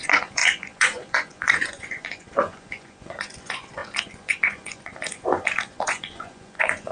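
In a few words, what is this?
cat eating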